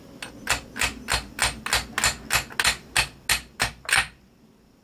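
A hammer striking a metal part of a foot massager's motor about a dozen times in a steady rhythm, roughly three sharp blows a second, to knock a stuck part loose. The blows stop a little after four seconds in.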